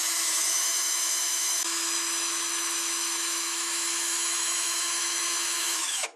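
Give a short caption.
Cordless drill-driver running at steady full speed with a high whine, spinning the shaft of a small electric motor so that it works as a generator.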